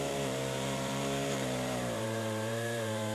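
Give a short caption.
Petrol pole pruner's small engine running at high speed while its chain saws into a tree branch, the pitch wavering and dipping briefly a couple of times as the chain bites.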